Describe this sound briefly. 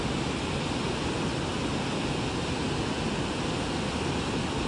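Water pouring over a river spillway's low dam and rushing through the pool below: a steady, even rush of whitewater.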